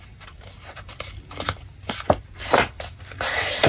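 Stiff patterned paper being folded and creased by hand: faint scattered crackles and clicks, with a short rustle near the end.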